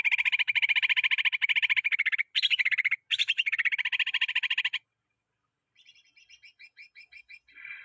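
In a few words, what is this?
leafbird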